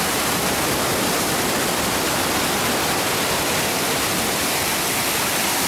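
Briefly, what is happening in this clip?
Düden waterfall and river whitewater churning: a loud, steady rush of water.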